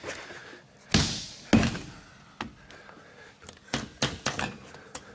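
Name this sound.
door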